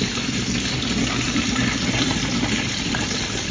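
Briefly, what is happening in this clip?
Steady hiss of water running from a kitchen tap, with a few small knocks and clicks now and then.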